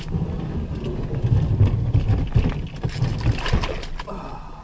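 Plastic sit-on-top kayak, a Wilderness Systems Tarpon 140, being launched from a rocky bank: its hull and gear bump and scrape, with a few sharp knocks.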